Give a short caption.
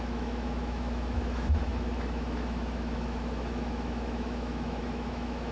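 Steady low hum of a running motor or fan.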